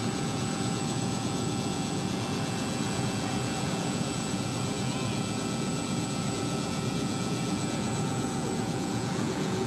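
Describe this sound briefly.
Light helicopter running steadily on the ground at idle.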